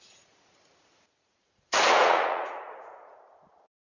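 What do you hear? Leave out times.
A single rifle shot from a scoped AR-15 firing .223 75-grain BTHP.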